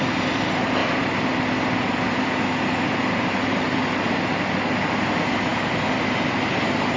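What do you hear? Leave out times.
Mobile crane's diesel engine running steadily under load with a constant low drone while it holds and swings a suspended load.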